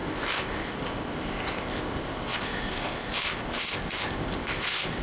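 A butcher's knife cutting along the seams of dry-aged beef while the meat is peeled apart: a few short, irregular scraping crackles as the blade passes through the dry, hardened surface of the meat.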